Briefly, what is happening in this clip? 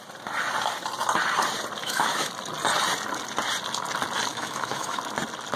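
Ground meat frying in a pan, a steady crackling sizzle, as chopped bell peppers are tipped in off a plastic cutting board.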